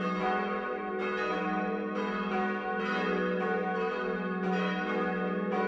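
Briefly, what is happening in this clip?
Full peal of four church bells tuned F♯–G♯–B–D♯ (fis¹–gis¹–h¹–dis²), cast in 1981 by Rudolf Perner of Passau, all ringing together. Strokes come thick and unbroken, their ringing tones overlapping in a steady wash.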